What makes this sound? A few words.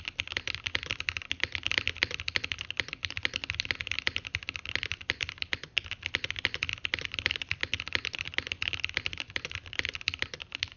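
mechanical keyboard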